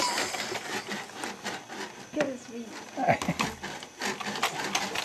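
A baby in a strap-hung jumper making a few short falling vocal sounds a little past two and three seconds in, over a run of clicks and rattles from the jumper as it bounces.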